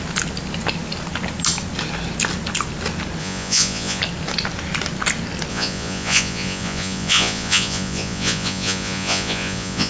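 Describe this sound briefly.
Close-up mouth sounds of chewing a bite of steak burrito: scattered wet clicks and soft crunches, a few of them louder, spread through the chewing.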